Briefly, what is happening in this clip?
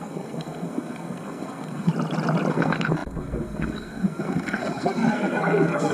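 Scuba diver breathing through a regulator, heard underwater.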